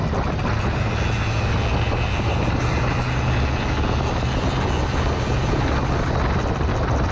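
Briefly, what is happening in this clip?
Motorcycle riding at speed: a steady rush of wind over the microphone, with the riding bike's single-cylinder four-stroke Yamaha Vixion engine droning underneath.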